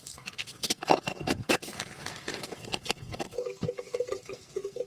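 Irregular clicks and knocks of camping gear being handled, then, from about three and a half seconds in, a cowbell clanking in a quick run of short rings.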